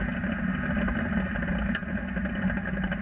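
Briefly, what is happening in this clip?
Rally car engine running at speed at fairly steady revs, heard from inside the stripped, roll-caged cabin. Occasional light clicks sound over it.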